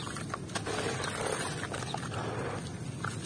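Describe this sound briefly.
Lumps of gritty red dirt crumbled by hand into a basin of water: crackling crumbles with grit pattering and trickling into the water and small splashes.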